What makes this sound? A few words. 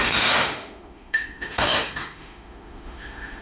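spoon and dishes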